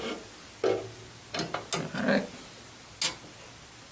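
About six light metal clicks and clinks at irregular intervals, as a Dietz Millennium 2000 cooker lantern is moved by its wire bail and a small metal pot and lid are handled.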